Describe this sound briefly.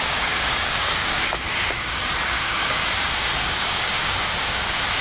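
Steady rushing hiss of a Boeing 787-9 flight deck at the gate with the engines not yet started: cabin air-conditioning and equipment fans.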